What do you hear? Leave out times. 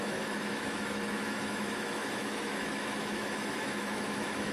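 CNC roll turning lathe cutting grooves into a steel roll: a steady machine drone with a low hum and a high whine.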